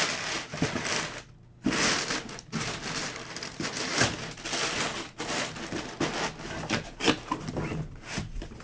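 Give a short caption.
Packaging being handled.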